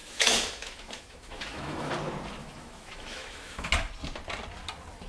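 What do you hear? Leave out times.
Clicks and knocks of a hotel room door being opened and a rolling suitcase being handled through it, over a low room background.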